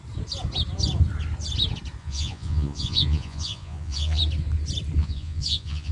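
Small birds chirping over and over, short high chirps about two or three a second, with wind rumbling low on the microphone, strongest in the second half.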